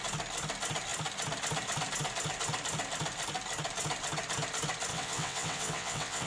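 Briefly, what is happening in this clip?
Vintage Singer sewing machine running steadily, stitching a seam in shirt fabric with a fast, even clatter of the needle mechanism.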